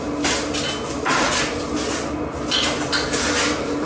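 Metal clanks and knocks from a K24 engine on its K-frame being shifted by hand into place under a car, with one sharp clank about a second in.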